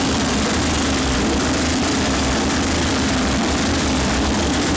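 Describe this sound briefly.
500cc Excelsior Manxman single-cylinder overhead-cam engine running loud and steady on its first run after a full rebuild, held at even revs on the throttle.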